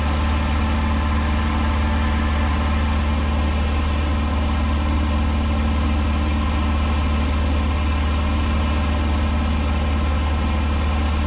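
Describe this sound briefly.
1977 Cessna 150's four-cylinder Continental O-200 engine and propeller droning steadily in flight, heard from inside the cabin.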